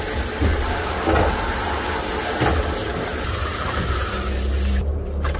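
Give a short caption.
Kitchen tap water running into a stainless steel sink while green onions are rinsed.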